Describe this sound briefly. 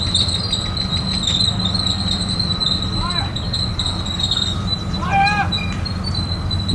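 M4 Sherman tank on the move, its engine a steady low drone under a continuous high squeal and scattered clanks from its steel tracks.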